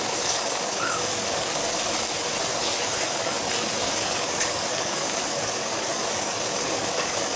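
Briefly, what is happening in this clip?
Diced chicken breast and sliced onions sizzling in oil in a frying pan: a steady hiss with a few faint crackles.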